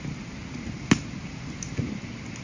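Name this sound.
clicks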